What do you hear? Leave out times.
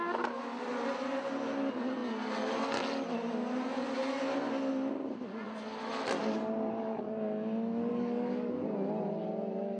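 Touring race cars running at racing speed, their engines revving up and down through the gears in several short shots, with the sound changing abruptly between them.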